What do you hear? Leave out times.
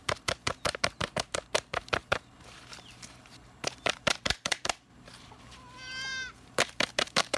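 Chickens in the background.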